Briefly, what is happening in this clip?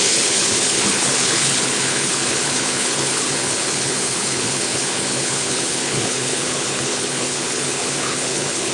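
A pot of taro leaves cooking in coconut milk, stirred with a wooden spatula that knocks and clicks against the steel pot.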